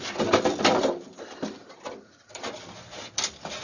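Metal parts under a car rattling, scraping and clicking as a rusted piece is worked loose by hand, busiest in the first second, then scattered knocks.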